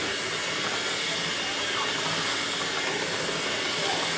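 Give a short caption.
Electric hand mixer running steadily, its beaters whirring through thick cream cheese batter in a metal pan.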